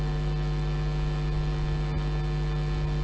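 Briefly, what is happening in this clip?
Steady electrical mains hum, with a strong low drone and a stack of fainter buzzing overtones above it. It does not change in pitch or level, and no track or engine sound is heard.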